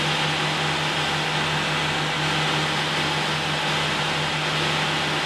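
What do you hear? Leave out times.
Olive-oil mill centrifuge machinery running steadily while separating avocado oil: a loud, continuous machine whir whose pitch and mix shift suddenly a few times.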